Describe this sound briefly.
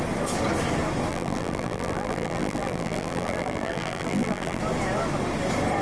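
Inside a 1992 Nissan Diesel U-UA440LSN city bus under way: the diesel engine running with steady road noise in the cabin.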